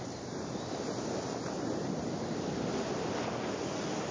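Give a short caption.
Ocean waves breaking on a sandy beach.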